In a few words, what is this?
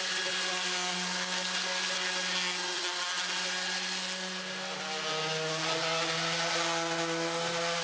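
power tool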